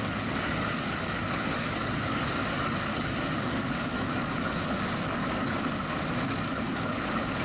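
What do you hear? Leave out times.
Claas Lexion 460 combine harvester running steadily as it cuts oilseed rape, its engine and threshing machinery making a continuous drone.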